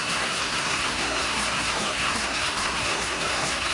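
Harley-Davidson Evolution V-twin on a 1997 Fatboy being cranked over by its electric starter, steadily and without catching; the carburetor is dry of fuel after the bike has sat a while.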